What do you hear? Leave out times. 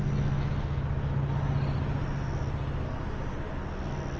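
Distant jet airliner engines, a steady low drone, from the Airbus A350-941's Rolls-Royce Trent XWB turbofans as it moves along the runway. Faint high chirps come and go above it.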